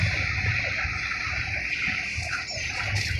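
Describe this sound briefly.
Outdoor street ambience: birds chirping in short, repeated, falling calls over a steady hiss and a low rumble.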